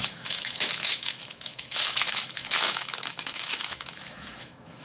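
Foil wrapper of a Yu-Gi-Oh booster pack crinkling and crackling as it is torn open by hand and the cards are pulled out, with a couple of louder rustles about two and three seconds in. The crinkling thins out and gets quieter after about four seconds.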